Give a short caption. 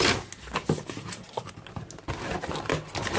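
A taped cardboard shipping box being opened by hand.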